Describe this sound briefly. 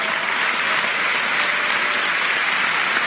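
A large arena crowd applauding: dense, even clapping that swells slightly, greeting a speaker coming to the podium.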